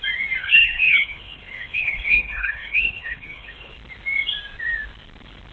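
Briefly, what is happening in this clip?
Songbirds singing: many short, high chirps and trills overlapping, with brief pauses between runs.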